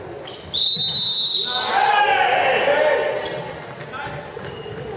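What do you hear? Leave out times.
A handball bouncing and knocking on a sports hall floor, echoing in the hall.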